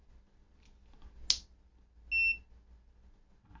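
FNIRSI LC1020E LCR meter's buzzer giving a single short high-pitched beep as the resistor clipped into its test leads is measured and sorted within tolerance. A sharp click comes about a second before the beep.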